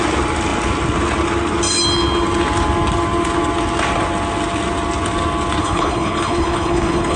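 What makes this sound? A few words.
crane hoist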